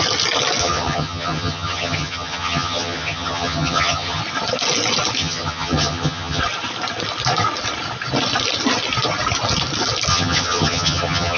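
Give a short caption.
Water from a homemade outdoor shower pouring steadily over a person and splashing onto a bamboo slat floor, with irregular spattering.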